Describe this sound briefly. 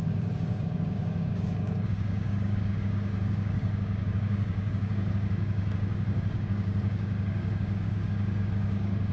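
Small bench metal lathe running at a steady speed, its motor giving an even, low hum.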